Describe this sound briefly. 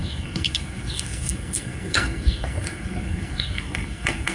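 Velcro-joined toy plastic fruit being cut with a plastic toy knife: repeated sharp plastic clicks and taps, with short Velcro rips as the halves are pulled apart.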